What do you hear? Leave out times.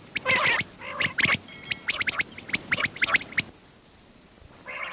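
Quail calling.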